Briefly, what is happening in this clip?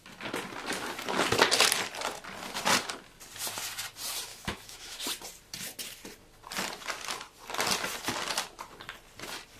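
Folding food delivery bag being handled and opened out: its stiff PVC-coated shell and foil-lined insulated panels rustle and crinkle in irregular bursts, with a few sharp clicks.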